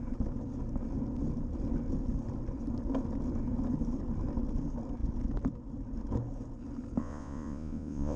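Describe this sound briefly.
Steady rumble of a cyclocross bike's knobby tyres running over bumpy grass, mixed with wind on the bike-mounted camera's microphone. A few sharp knocks and rattles come as the bike hits bumps.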